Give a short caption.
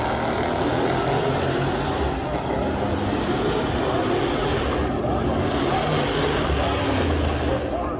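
A Dodge Charger 392 Scat Pack's 6.4-litre Hemi V8 and a Mercedes E63 AMG launching together in a drag race.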